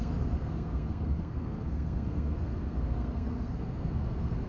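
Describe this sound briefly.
Coach bus engine and road noise heard from inside the cabin: a steady low rumble.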